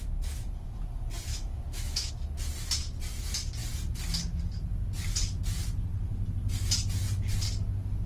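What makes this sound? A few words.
aerosol spray can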